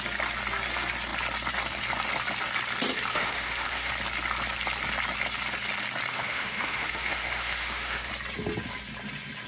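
Whole Cornish hen deep-frying in vegetable oil heated to 350 °F: a steady, dense sizzle and crackle of bubbling oil. One sharper pop comes about three seconds in, and a brief low bump near the end.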